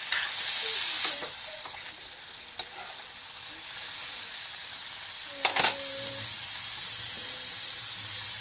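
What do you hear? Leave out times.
Chopped banana stem frying in hot oil in a kadai, with curry leaves, chillies and soaked black dal, while it is stirred.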